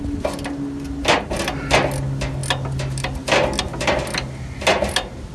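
Irregular metallic clicks and knocks of a wrench and pliers on a rusted rear shock-absorber nut as it is worked loose, with a faint steady hum under part of it.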